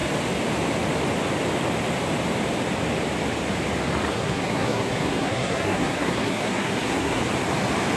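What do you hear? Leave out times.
Steady rushing of the Sava Bohinjka river in flood after heavy rain, fast, high water that has broken out of its riverbed.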